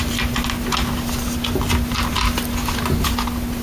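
Hard plastic engine cover of an Echo SRM-225 string trimmer being worked loose and lifted off by hand: a run of light, irregular plastic clicks and taps.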